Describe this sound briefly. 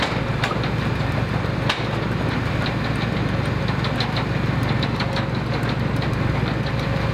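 Engine of a firewood log splitter running steadily at constant speed, with scattered short knocks and clatter of split wood pieces.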